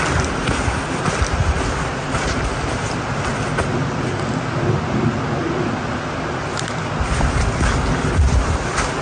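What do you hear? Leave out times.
A hiker's footsteps walking steadily on a dirt trail strewn with dry fallen leaves.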